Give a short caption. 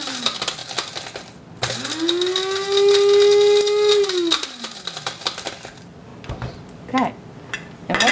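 Small electric blade coffee grinder grinding crisp dehydrated sweet potato sheets into powder, the dry pieces rattling against the blade.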